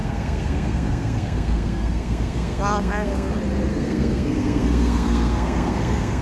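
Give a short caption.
City street traffic: motor scooters and cars passing close by, their engines rising in pitch as they pull away, several times, over a constant low rumble of traffic.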